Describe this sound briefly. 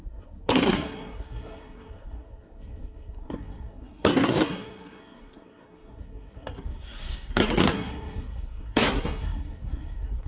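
Professional aerial fireworks bursting: about nine loud bangs at irregular intervals, each trailing off in an echo, with smaller pops between them.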